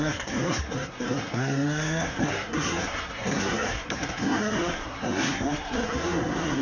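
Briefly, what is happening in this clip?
Enduro motorcycle engine heard from on the bike, revving up and down again and again in short blips of throttle while riding over stone steps, with frequent knocks as the bike strikes the steps.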